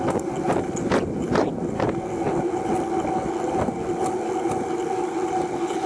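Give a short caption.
Running noise of a TerraTrike recumbent tricycle rolling along a paved path: a steady hum with continual small rattles and clicks.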